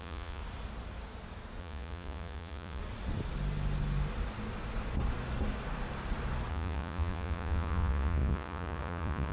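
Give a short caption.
Car driving in town.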